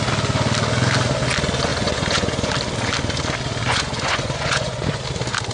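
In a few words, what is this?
motorcycle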